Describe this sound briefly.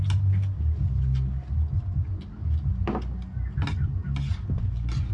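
Spoons clinking against bowls and plates during a meal: a scatter of short sharp clicks over a low rumble.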